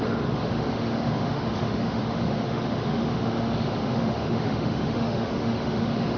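Steady running noise heard inside a 113 series electric train: an even rumble of wheels and motors with a steady low hum under it.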